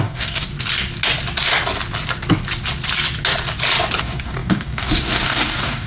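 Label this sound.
card pack wrapper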